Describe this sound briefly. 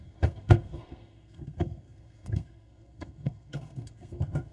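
Plastic clicks and knocks from a dishwasher's lower spray arm being handled and fitted back onto its mount in the tub: a few sharp knocks early.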